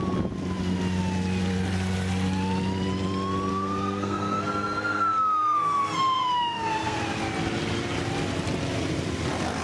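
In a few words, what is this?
motorcycles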